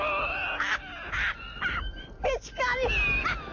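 A high-pitched voice crying out without words, in short wavering cries that rise and fall in pitch, like comic wailing and whimpering.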